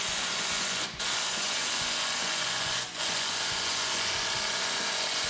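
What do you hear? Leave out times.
Cordless impact wrench running on the nut of an exhaust band clamp, tightening the clamp that joins the stainless axle-back tailpipe section to the factory pipe.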